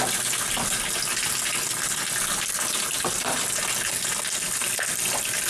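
Water from a hose running steadily into the wash tub of a semi-automatic top-loading washing machine. A few light clicks come from the plastic lint filter being handled.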